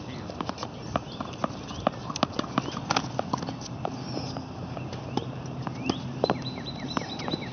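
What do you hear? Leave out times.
Tennis balls being struck by rackets and bouncing on a hard court: irregular sharp pops spread through the whole stretch.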